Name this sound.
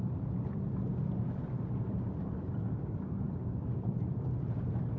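engine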